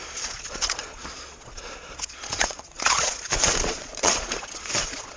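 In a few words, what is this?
footsteps on ice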